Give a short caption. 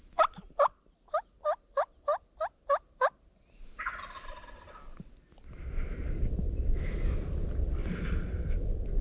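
Wild turkey hen yelping in the woods.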